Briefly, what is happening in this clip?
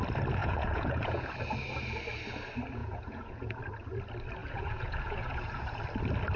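Scuba diver's regulator breathing underwater.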